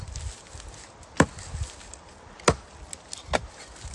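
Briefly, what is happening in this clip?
Hatchet chopping through the straw bristles of a broom to trim them.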